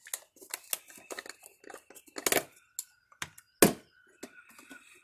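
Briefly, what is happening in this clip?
Plastic Mobil 1 motor oil bottle being opened by hand: the screw cap twisted off and the seal under it worked loose, a run of crinkling and ticking with a couple of sharp snaps.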